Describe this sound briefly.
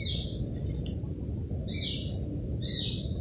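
A bird chirping faintly over a steady low background hum.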